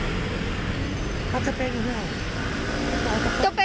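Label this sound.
road traffic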